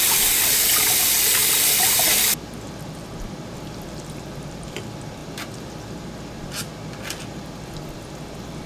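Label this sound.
water tap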